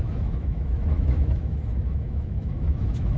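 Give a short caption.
Steady low road rumble inside a Tesla Cybertruck's cabin as it drives a dirt trail, with no engine note since the truck is electric. Scattered short ticks and knocks from gravel and bumps.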